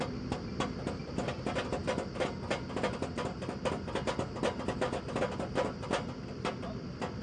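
Borewell drilling rig running: a steady engine drone with a high whine, overlaid by rapid, irregular metallic clicks and knocks at the drill head, several a second and thickest in the middle.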